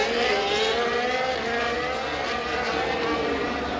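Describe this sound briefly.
Formula 1 cars' turbocharged V6 engines passing one after another, several at once, each note climbing and dropping in pitch as they accelerate and shift gears.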